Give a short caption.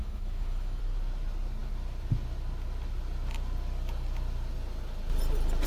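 Volkswagen Jetta TDI's four-cylinder turbodiesel idling steadily, heard from inside the cabin as the car creeps forward.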